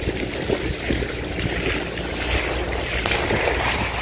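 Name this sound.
bow wave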